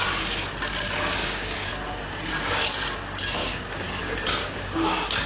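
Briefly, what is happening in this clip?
Metal being worked by hand tools and machinery: a harsh scraping and rubbing that swells and fades, with many short clicks and knocks.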